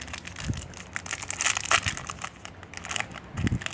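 Plastic wrapper of a cereal bar crinkling and tearing as it is opened by hand: a run of sharp crackles, thickest just before halfway.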